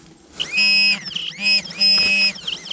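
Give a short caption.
Metal detector beeps.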